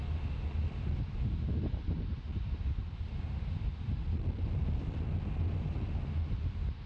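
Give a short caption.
Steady low rumble of the Falcon 9 first stage's nine Merlin engines in full burn, heard from the ground far below.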